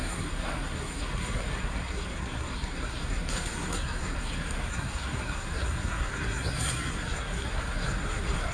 鹽埕區沙地里, Kaohsiung City - At the intersection
At the intersection, Traffic Sound, Birds singing
Kaohsiung City, Taiwan, 14 May 2014